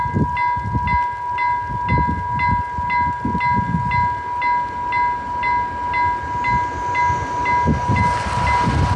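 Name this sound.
train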